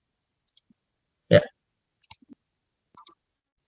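Three quiet computer mouse clicks about a second apart, each a quick double tick.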